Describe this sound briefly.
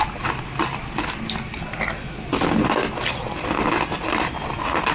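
Close-up mouth sounds of biting into and chewing a translucent bird-shaped jelly sweet on a stick: crackly crunches and wet chewing clicks.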